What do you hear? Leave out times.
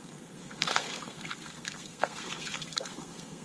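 Water splashing as a released peacock bass kicks away from the angler's hands.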